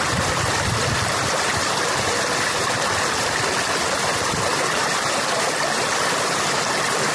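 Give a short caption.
Stream water running steadily.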